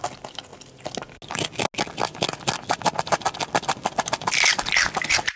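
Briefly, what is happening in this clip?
Rabbits chewing food: a rapid run of small crunching clicks as they nibble.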